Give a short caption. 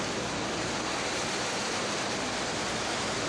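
Steady rushing noise of wind and sea at an even level, with no engine tone or sudden sounds standing out.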